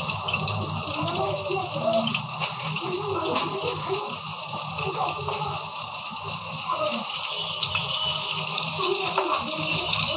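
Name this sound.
frying food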